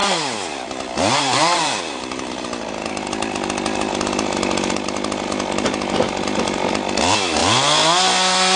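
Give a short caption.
Stihl two-stroke chainsaw cutting through thick sawmill slabs. The engine is held at full throttle through each cut, its pitch sagging and recovering under load, and drops back to idle between cuts several times.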